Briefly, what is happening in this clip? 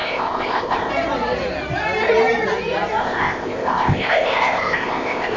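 Many students talking over one another, a steady overlapping chatter of voices in a crowded room.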